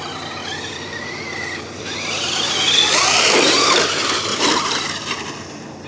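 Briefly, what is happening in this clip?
Battery-electric Traxxas 4x4 RC car driving over dirt jumps, its motor whine rising and falling in pitch with the throttle over the noise of the tyres on dirt.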